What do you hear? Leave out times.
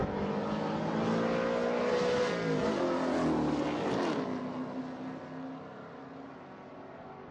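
Two V8 race cars, a Holden VH Commodore and a Rover SD1 with its 3.5-litre V8, passing close together under hard acceleration.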